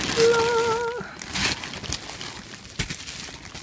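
Clear plastic wrapping and bubble wrap crinkling with a few sharp crackles as plastic gashapon capsules are handled. A person hums one short, wavering note about half a second in.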